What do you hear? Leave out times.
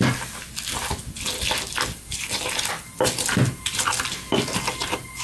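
Stone pestle grinding and pounding roasted chiles in a volcanic-stone molcajete: wet crunching and scraping, broken by irregular sharp stone-on-stone knocks.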